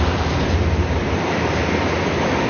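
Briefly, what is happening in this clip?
Diesel freight locomotives passing with a loud rushing rumble of engines and wheels.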